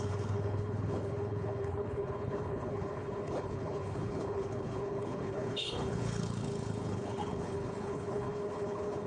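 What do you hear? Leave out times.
Steady running noise of a small motor vehicle travelling along a paved road, with road and wind noise.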